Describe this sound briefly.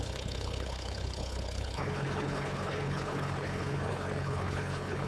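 Tractor engine running steadily after its oil change, its low end pulsing evenly.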